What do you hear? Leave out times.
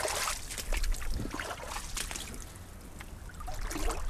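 Sea water splashing and trickling among rock pools in irregular bursts.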